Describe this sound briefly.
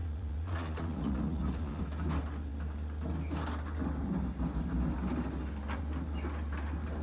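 Samsung SE350LC-2 excavator's diesel engine, a larger replacement engine run without its engine cover, working under load and surging as the machine digs and swings. Rock and soil clatter and knock into the dump truck's bed now and then.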